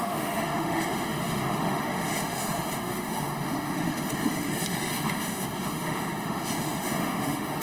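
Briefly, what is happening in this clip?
Indistinct murmur of many voices chattering in a large parliamentary chamber, a steady low hubbub with no single voice standing out.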